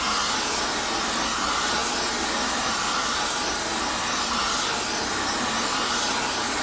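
Oxy-fuel torch flame burning with a steady hiss. It is heating an aluminium Shovelhead cylinder head toward about 500 degrees so that the nickel-alloy valve seats can be shrunk in.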